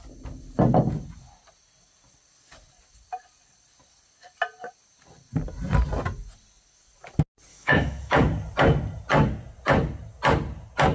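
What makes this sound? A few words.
hammer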